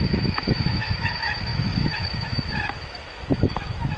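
EU07 electric locomotive's horn sounding one long blast of a little under two seconds, starting about a second in: the Rp1 'attention' signal. Low rumbling from the approaching train runs underneath.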